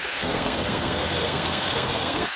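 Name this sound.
electric drill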